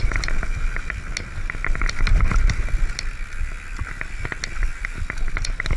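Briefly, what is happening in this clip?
Downhill mountain bike rolling fast over a dry dirt and gravel trail.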